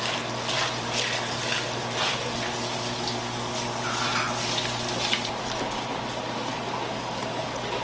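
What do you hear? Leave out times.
Tap water running onto a whole salmon as it is rinsed.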